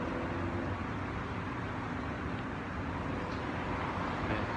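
Steady road traffic noise: an even rumble with no distinct events.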